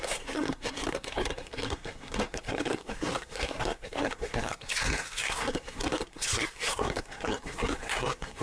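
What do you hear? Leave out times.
Close-miked crunching of thin, hollow ice being bitten and chewed: a dense, continuous run of crisp cracks and crunches.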